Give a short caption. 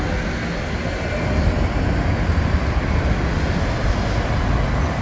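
Road traffic: cars passing with a steady rumble of engines and tyres.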